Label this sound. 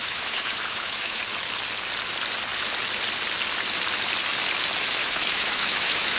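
rain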